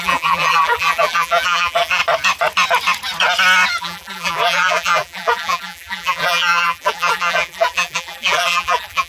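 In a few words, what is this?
goose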